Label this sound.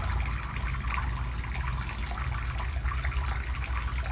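tapping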